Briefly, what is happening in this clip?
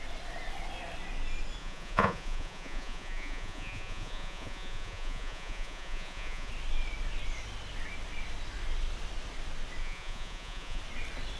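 Outdoor ambience.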